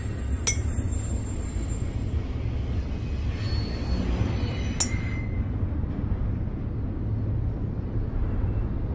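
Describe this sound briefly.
Freight train rolling by: a steady low rumble.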